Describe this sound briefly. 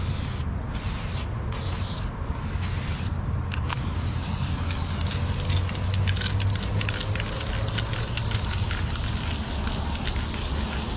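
Aerosol spray paint can hissing as graffiti is sprayed: many short bursts with brief breaks between them.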